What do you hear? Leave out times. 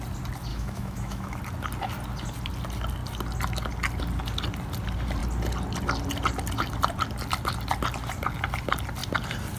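A dog licking and lapping raw egg out of a stainless steel bowl.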